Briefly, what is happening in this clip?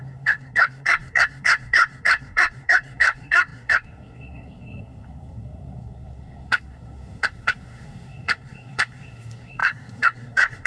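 Yelping on a hand-held turkey pot call.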